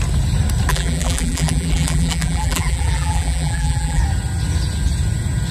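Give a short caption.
A rooster crowing faintly in the distance over a steady low rumble of wind and handling noise, with scattered sharp clicks and knocks.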